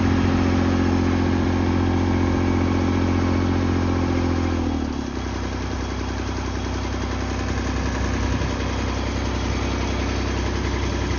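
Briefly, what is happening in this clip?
Lincoln SA-250 welder/generator's Perkins D3.152 three-cylinder diesel engine running steadily.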